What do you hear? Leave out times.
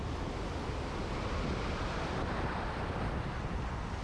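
Surf washing over a rocky reef shelf close by, with wind buffeting the microphone in a steady low rumble.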